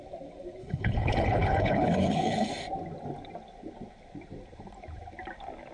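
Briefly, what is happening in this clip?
Scuba diver breathing underwater through a regulator.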